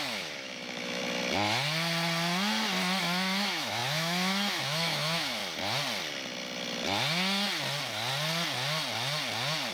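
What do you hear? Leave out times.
Chainsaw cutting into a large tree trunk.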